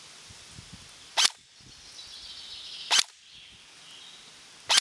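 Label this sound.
airsoft gun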